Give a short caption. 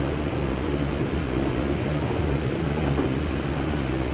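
Steady engine, tyre and wind noise from a motorcycle riding through a road tunnel.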